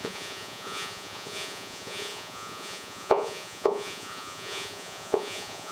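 Metal rolling pin rolling out stuffed dough on a floured wooden board: a soft, repeated rubbing with about six sharp knocks where the pin strikes the board.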